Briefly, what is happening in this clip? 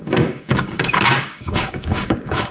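Irregular clicks, knocks and rubbing of the Honda Gold Wing GL1500's plastic fairing covers and trim as a screwdriver backs out screws and the panels are pried and pulled loose.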